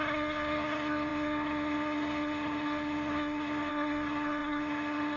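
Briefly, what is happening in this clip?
Brushless electric motor and propeller of a HobbyKing Bixler RC glider, heard from a GoPro mounted on the plane in flight.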